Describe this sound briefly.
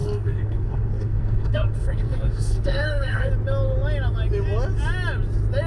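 Inside the cabin of a Mitsubishi Lancer Evolution IX on the move: a steady low engine and road hum.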